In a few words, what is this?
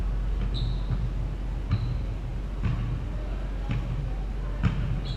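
basketball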